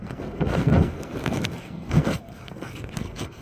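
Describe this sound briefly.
Crackling, scraping handling noise from a concealed recorder's microphone rubbing against clothing, with muffled voices now and then.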